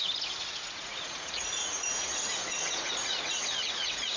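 Chimes ringing: many high, overlapping tones that cut off suddenly at the end.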